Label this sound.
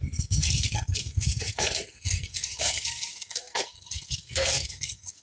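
hand tools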